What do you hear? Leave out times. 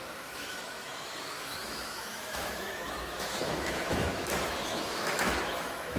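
Radio-controlled short-course trucks racing, their motors whining up and down in pitch as they accelerate and brake. Several sharp knocks from the trucks landing jumps and bumping the track's barriers.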